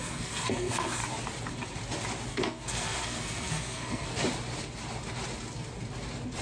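Plastic grocery bag rustling and crinkling while groceries are handled and set on refrigerator shelves, with scattered knocks and clicks; one sharp knock about two and a half seconds in is the loudest.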